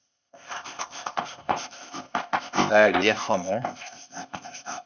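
Chalk scratching on a blackboard in quick, irregular strokes as a line of words is written, starting about half a second in.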